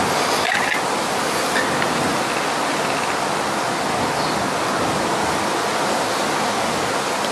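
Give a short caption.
Light handling sounds of wood and a knife: a few scattered clicks and taps.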